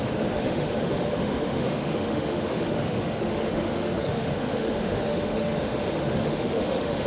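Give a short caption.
A steady mechanical hum of running room equipment.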